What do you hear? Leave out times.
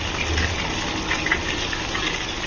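Several small jets of a ground-level plaza fountain spouting from floor nozzles and splashing onto wet paving: a steady rush and patter of falling water.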